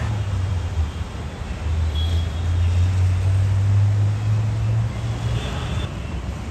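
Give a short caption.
Street traffic: road vehicles rumbling steadily.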